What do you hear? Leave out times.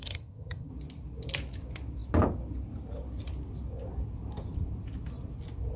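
Adhesive tape being pulled in short ripping strokes and pressed onto a plastic turn-signal lens, with small clicks and crackles as it is smoothed down.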